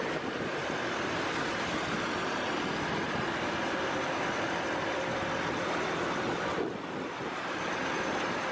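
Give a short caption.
Loud motorcycle engine running on the move.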